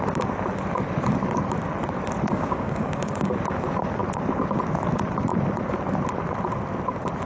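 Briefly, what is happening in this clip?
Kawasaki KLE 250 motorcycle being ridden in heavy rain: steady wind rush on the microphone over the running engine, with many raindrops ticking against the mic.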